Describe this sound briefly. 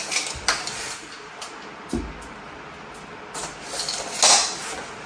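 Hard metal and plastic parts being handled and set down, such as wall-mount hardware and tools. Scattered clinks and knocks.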